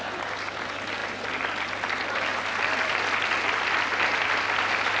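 Theatre audience applauding after a punchline, a dense crowd of clapping that swells from about halfway through.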